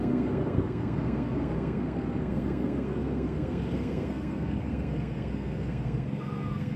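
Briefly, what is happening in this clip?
Cat 432F backhoe loader's diesel engine running under load as it manoeuvres, its pitch rising and falling as it works.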